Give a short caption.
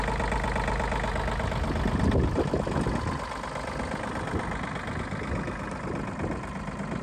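Iseki Sial 15 compact tractor's diesel engine idling steadily.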